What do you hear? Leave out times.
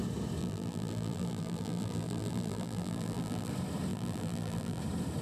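Combine harvester's engine and machinery running steadily and loud.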